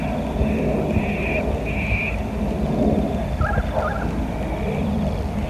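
Waterbirds on a lake calling: a short double note at the start and again about two-thirds of the way through, with higher, longer calls in between, over a steady low background rumble.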